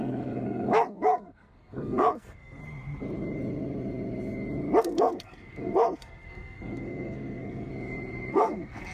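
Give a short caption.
Golden retriever barking in short clusters of one to three loud barks, about a dozen in all, with a low growl between them: hostile barking at a large stuffed tiger.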